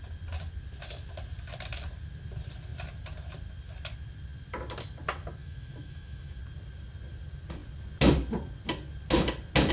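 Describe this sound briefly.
Metal clicks and clinks of a hand wrench working on a scooter's CVT cover bolts.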